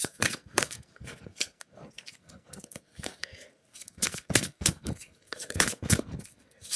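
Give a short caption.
Tarot cards being shuffled and handled: an uneven run of sharp card slaps and snaps.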